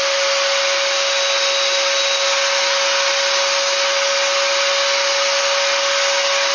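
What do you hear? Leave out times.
Patriot SG 550 electric paint sprayer running steadily while spraying emulsion paint: a rush of air from its turbine blower through the hose and spray gun.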